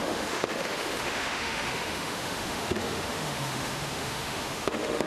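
Fireworks display: aerial shells going off with several sharp, distant bangs over a steady hiss.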